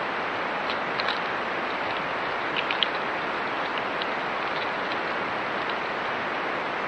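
Steady hiss from a Browning trail camera's microphone, with a thin steady high tone and a few faint ticks and rustles about a second and three seconds in.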